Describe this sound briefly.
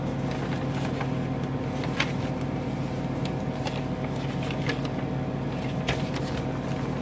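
Paper and an envelope being handled, with a few short rustles and light taps, over a steady low electrical or mechanical hum.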